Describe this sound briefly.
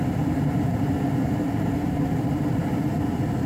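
Gas furnace running in its warm-up stage: the draft inducer fan and the lit gas burners make a steady, even hum, and the circulating blower has not yet come on.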